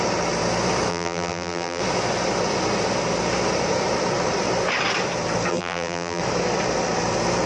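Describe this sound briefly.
JCB ecoXcellence backhoe loader's diesel engine running steadily under working load while the backhoe bucket digs into a stony hillside. A few sharp knocks of the bucket working the rock stand out above it.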